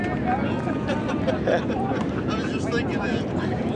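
Background voices talking over a steady, dense rumble of racing engines.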